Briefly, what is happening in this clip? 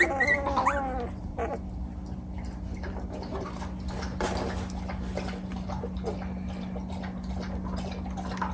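Two-week-old puppies whimpering.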